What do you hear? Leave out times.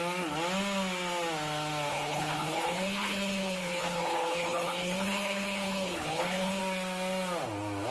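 Chainsaw run at full throttle, cutting through the thick trunk of a dầu (yang) tree.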